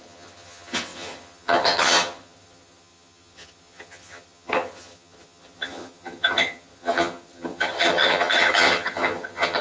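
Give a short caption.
Pine workpieces and hand tools handled on a wooden workbench.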